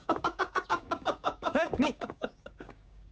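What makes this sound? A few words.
laughter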